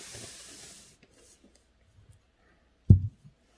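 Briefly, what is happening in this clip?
A dull thump.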